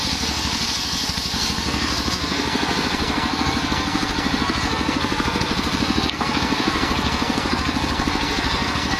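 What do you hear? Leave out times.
Belt-driven circular saw bench powered by a stationary single-cylinder diesel engine running steadily, while the big blade rips long jackfruit-wood planks.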